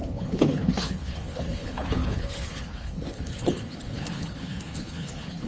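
Low steady rumble aboard a small fishing boat, with a few scattered light knocks.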